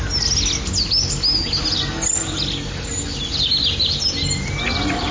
amb - outdoor rooster cows
forest, field-recording, galiza, farm, ambiance, nature, rooster, birds